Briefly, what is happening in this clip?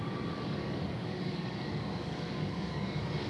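Airbus A320's IAE V2500 turbofan engines running at taxi power.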